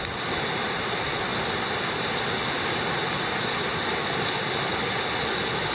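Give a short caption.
Flash-flood water flowing down a desert wash, a steady rushing of muddy, debris-laden water.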